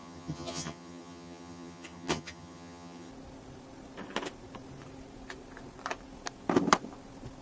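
Small 3D-printed plastic case parts being handled and set down on a cutting mat: irregular light clicks and taps, the loudest pair about six and a half seconds in, over a faint steady hum.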